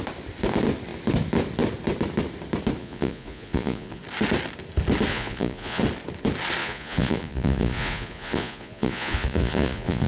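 Aerial fireworks display: shells bursting in rapid, irregular succession with many overlapping bangs, and crackling from the bursting stars between them.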